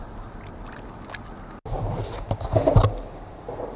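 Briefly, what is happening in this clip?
Water splashing and sloshing at a kayak's side as a released striped bass thrashes off at the surface.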